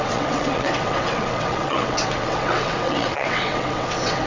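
Three sharp clicks of a small spice container being handled and tapped over a cooking pot, spaced about a second apart, the last the loudest, over a steady low hum.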